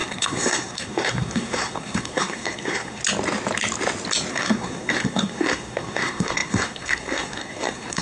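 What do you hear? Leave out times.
Close mouth sounds of someone chewing grilled wild onion leeks: a stream of irregular wet clicks and small crunches.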